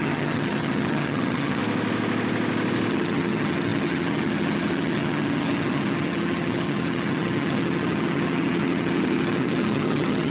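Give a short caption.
Small diesel generator set's engine running steadily with an even hum.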